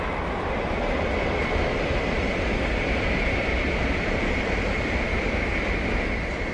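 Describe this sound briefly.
Tokaido Shinkansen bullet train passing along an elevated viaduct at speed.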